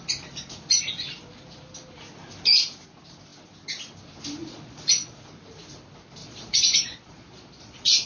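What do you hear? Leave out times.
Fischer's lovebirds chirping.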